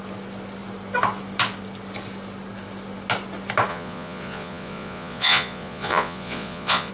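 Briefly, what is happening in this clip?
A spoon stirring thick semolina-and-curd batter in a ribbed glass bowl.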